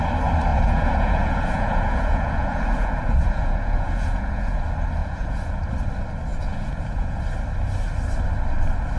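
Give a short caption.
Outdoor street ambience: a steady hum of road traffic with a low rumble, broken by a few sharp knocks.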